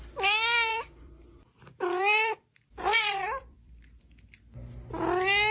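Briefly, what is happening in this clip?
A domestic cat meowing repeatedly: six loud, drawn-out meows in quick succession, each bending up and down in pitch.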